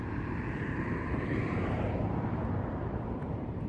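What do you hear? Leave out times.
A vehicle passes by.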